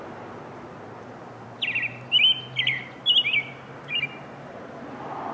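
American robin singing: a run of about five short, clear whistled phrases, some sliding downward, starting about two seconds in and lasting about two and a half seconds.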